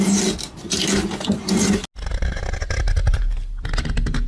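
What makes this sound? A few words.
wood carving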